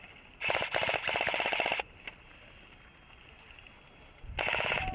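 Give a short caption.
Airsoft guns firing on full auto in rapid bursts.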